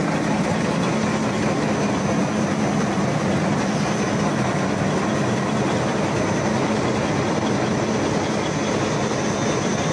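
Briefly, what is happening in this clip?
Automatic wet-wipe folding and packing machine running steadily: a loud, even mechanical noise with a low hum and a few faint, high, steady whines.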